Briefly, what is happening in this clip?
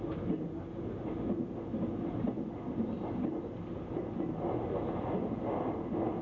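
Running noise of a fast passenger train heard from inside the carriage: a steady rumble of the wheels on the rails, with irregular rattling.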